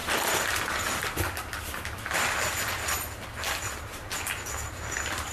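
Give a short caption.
A few short scuffs and rustles of flat-pack desk parts and hardware being handled.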